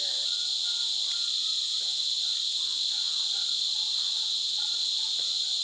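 Loud, steady insect chorus: an unbroken high-pitched buzzing drone, with faint brief chirps and a voice far beneath it.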